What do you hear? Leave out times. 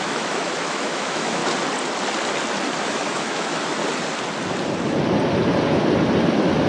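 Shallow mountain river rushing over rocks, a steady wash of water noise.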